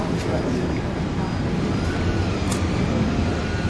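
Steady low background rumble with faint distant voices, and a single sharp knock just before the end.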